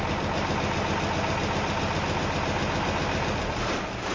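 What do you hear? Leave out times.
M35A2 deuce-and-a-half's multifuel turbo-diesel inline-six idling steadily with diesel clatter.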